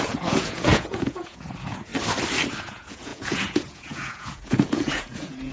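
A pug making a series of irregular, short, noisy vocal sounds, the loudest about half a second in and again about four and a half seconds in.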